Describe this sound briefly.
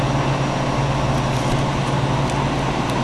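Steady low mechanical hum of kitchen machinery or ventilation, with a few light clicks now and then.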